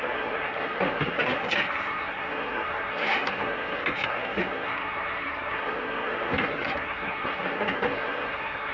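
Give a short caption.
Iveco truck engine and crane hydraulics running steadily while the scrap grapple bites into the roof of a wrecked Peugeot 306.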